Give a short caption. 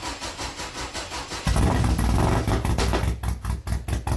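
Cold start of a 1968 Datsun Roadster engine through a straight-pipe exhaust.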